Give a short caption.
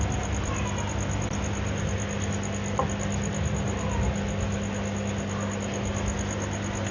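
A cricket chirping steadily in a fast, even pulse over a low steady hum.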